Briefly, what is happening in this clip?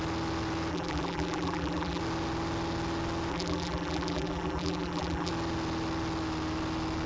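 Supercharged Ford engine of a blown flat-bottom boat running steadily at low speed.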